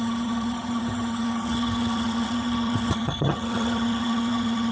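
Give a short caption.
Cooling fan inside a Ryobi Powersource 150 battery inverter running with a steady hum.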